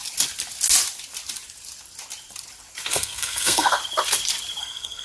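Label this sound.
twigs snapping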